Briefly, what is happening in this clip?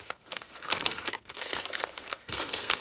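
Brown kraft packing paper being unwrapped and crumpled by hand: a continuous irregular crinkling and crackling.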